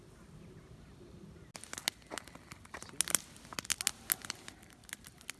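Campfire crackling: wood burning with irregular sharp pops and snaps, starting suddenly about two seconds in after a quiet stretch.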